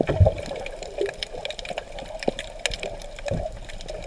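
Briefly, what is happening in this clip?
Underwater sound recorded with the camera submerged among shallow rocks: a steady muffled wash of moving water, scattered with sharp clicks and crackles, and several louder low surges of water.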